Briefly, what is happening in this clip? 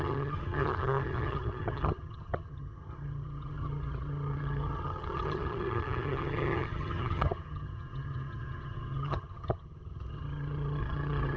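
Pit bike's small single-cylinder engine being ridden hard, its pitch rising and falling over and over as the throttle is opened and closed.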